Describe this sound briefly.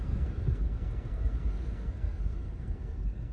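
Car driving: low road rumble.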